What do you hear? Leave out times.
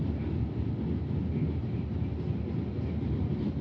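R68A New York subway car running steadily along the track, heard from inside the car: a constant low rumble of wheels on rails and running gear, with no braking or stopping.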